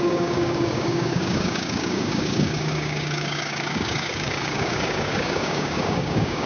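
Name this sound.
train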